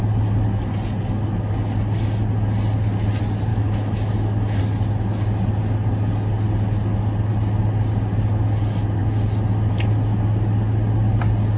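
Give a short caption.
Steady low hum inside a parked car's cabin from its idling engine and climate fan, with a few soft rustles of a paper napkin and chewing.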